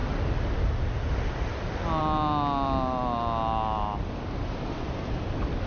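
Wind buffeting the microphone over surf washing across a shallow reef, a steady low rumble. About two seconds in, a drawn-out tone that falls slightly in pitch sounds for about two seconds.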